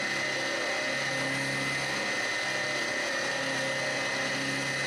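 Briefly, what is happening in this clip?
Grizzly G0704 CNC milling machine cutting a metal plate with a quarter-inch four-flute carbide end mill.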